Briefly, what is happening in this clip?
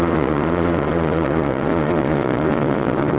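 Motorcycle engine running steadily at cruising speed, heard from the bike.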